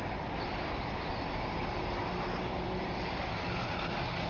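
Electric 1/8-scale RC off-road buggies running on the track, heard as a steady mix of motor whine and tyre noise, with faint steady low tones coming in a little over two seconds in. Wind noise on the microphone.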